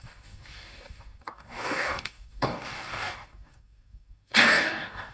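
Cardboard box rubbing and scraping, with a kitten moving about inside it, in several rasping bursts, the loudest near the end.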